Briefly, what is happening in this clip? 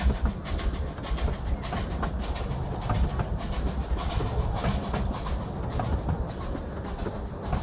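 Miniature-railway passenger carriages rolling past on a curve, their wheels clicking over the rail joints over a low rumble.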